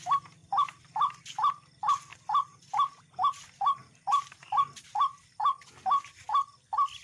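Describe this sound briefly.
A bird-like call.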